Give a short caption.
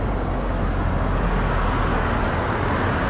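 Steady outdoor engine noise.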